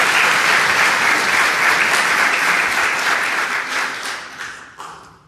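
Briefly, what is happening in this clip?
Audience applauding.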